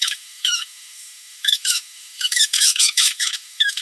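A woman's voice sped up to a squeaky, chipmunk-like chatter in short irregular bursts, as when footage is fast-forwarded in editing.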